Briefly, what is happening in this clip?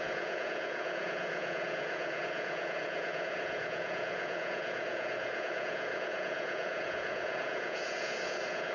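Motor of a model Scania 113 truck running steadily, a continuous mechanical hum and whine.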